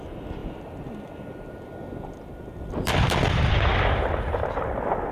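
M1 Abrams tank main guns firing: over a low rumble, two sharp blasts about a quarter second apart come about three seconds in, followed by a long rolling rumble that fades over the next two seconds.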